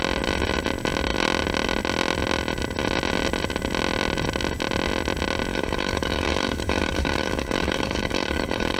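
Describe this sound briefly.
Running noise of a moving passenger train heard from inside the carriage: a steady rumble and rush of wheels on rails with many small irregular clicks and knocks.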